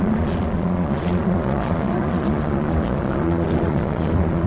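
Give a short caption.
Steady rush of expressway traffic, with a low drone from passing vehicles that shifts slowly in pitch.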